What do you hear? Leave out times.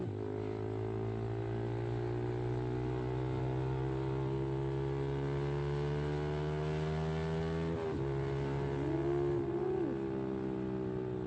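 Yamaha R15 V3's 155 cc single-cylinder engine running through a loud aftermarket R9 racing exhaust, accelerating under load.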